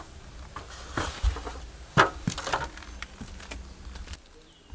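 Footsteps and a few light knocks on a concrete walk, with low rumble from a handheld camera being carried, which drops away about four seconds in.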